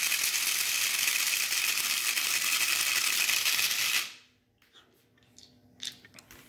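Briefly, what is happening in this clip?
Electric blade coffee grinder running, loaded with hard dry shelled grain corn kernels, and grinding them.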